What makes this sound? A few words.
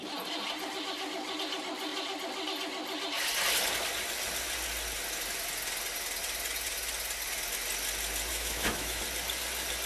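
car engine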